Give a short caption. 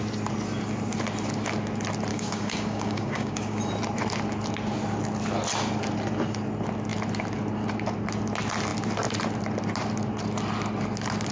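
Aluminium foil wrapper crinkling and rustling as it is handled.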